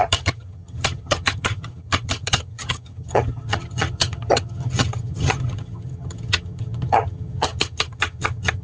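Chef's knife slicing carrot and then kohlrabi on a glass cutting board: quick, irregular knocks of the blade striking the board, some with a short ring. A steady low hum runs underneath.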